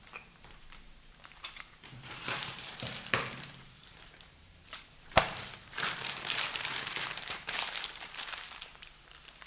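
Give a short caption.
Paper packaging being torn and crumpled by hand.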